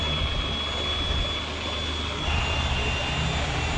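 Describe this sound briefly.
Electric orbital sanders running against a boat's painted hull, a steady motor whine over the hiss of the pad on the paint: sanding the topcoat before the next coat.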